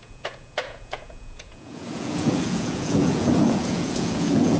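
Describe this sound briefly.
A string of about eight sharp clicks and knocks.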